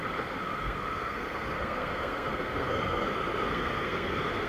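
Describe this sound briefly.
Ocean surf breaking and washing against a rock ledge, mixed with wind on the microphone.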